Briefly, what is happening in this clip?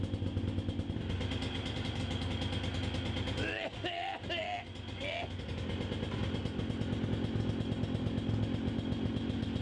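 Honda NSR 125 R's single-cylinder two-stroke engine idling steadily, run to warm the oil before it is drained.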